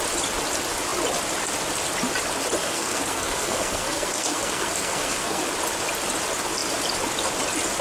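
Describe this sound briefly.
Steady rain falling, an even hiss with many single drops ticking sharply through it.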